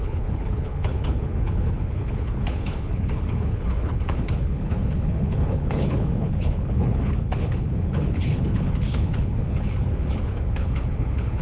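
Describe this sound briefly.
Freight train hauled by a Siemens Vectron electric locomotive rolling along at speed: a steady rumble of wheels on rails, broken by frequent irregular sharp clicks, with a faint steady hum underneath.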